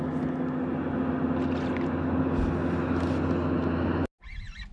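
Steady hum of a bass boat's motor under water and wind noise, which cuts off suddenly about four seconds in; then birds chirping in quick warbling trills.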